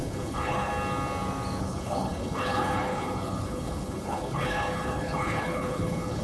Nevers, rue des Ardilliers, the bells after the Mass.
Minidisc recording from 1999.
Nevers, France, 4 July